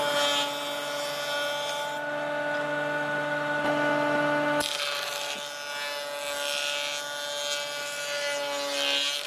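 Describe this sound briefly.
Electric power tool running steadily while working wood: a constant motor whine with a rasping cutting or abrading noise that swells and eases as the tool is pressed against the wood.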